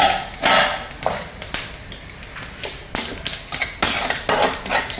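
A slotted steel spoon stirring spices in a little oil in a steel kadhai, scraping the pan, with a few sharp metal clicks against it, the clearest about three and four seconds in.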